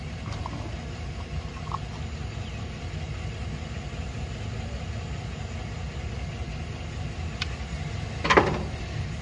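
A few light metal clicks and a louder metallic clank near the end, from a screwdriver working the breaker points in an open distributor. Under them runs a steady low rumble.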